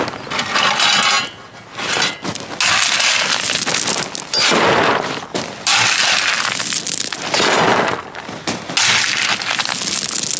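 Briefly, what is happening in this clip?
A shovel scraping into a gravel pile and the gravel clattering as it is tipped into a wheelbarrow.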